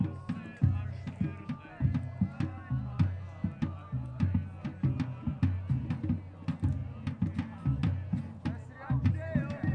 some drumming, singing, speaking landscape from the eve of heathen festival Jore